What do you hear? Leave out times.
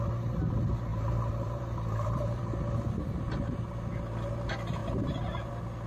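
JCB 3DX backhoe loader's diesel engine running steadily under load while the backhoe digs soil and swings to dump it, with a few short knocks from the working arm and bucket.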